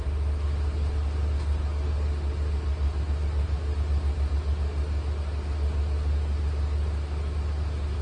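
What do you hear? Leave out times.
A steady low hum fills an empty room.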